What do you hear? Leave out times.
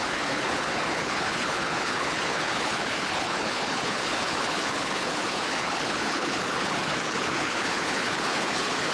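Steady rushing noise of the sea surf, swelling and easing slowly; no bird calls can be heard.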